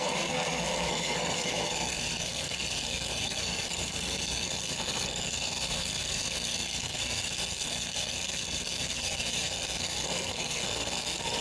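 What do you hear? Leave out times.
Flux-cored wire welding arc burning steadily on structural steel as a 5/16 weld is run on a gusset plate, a continuous crackling sizzle without a break.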